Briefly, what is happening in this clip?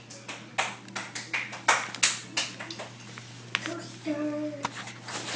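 Irregular sharp clicks and knocks.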